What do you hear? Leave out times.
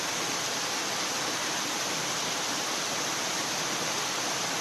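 Small waterfall pouring in several strands over a rock ledge into a pool, a steady, even rush of falling water.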